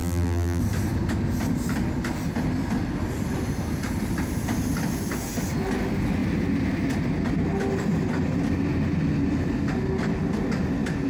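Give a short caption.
Class 67 diesel locomotive's EMD two-stroke V12 drone fading as it pulls away.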